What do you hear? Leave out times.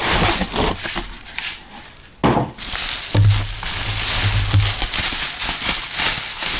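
Bubble wrap and plastic packaging rustling and crinkling as a folded camping chair is pulled out of its cardboard box.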